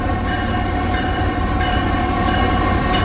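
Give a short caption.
Canadian National diesel freight locomotive approaching and passing, sounding its air horn, which grows steadily louder and drops in pitch as it goes by. Rail clatter and engine noise join in as the locomotive passes close.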